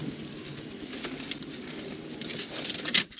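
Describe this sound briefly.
Patrol car rolling slowly.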